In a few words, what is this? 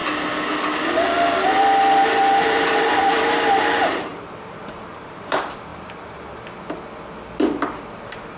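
sewing machine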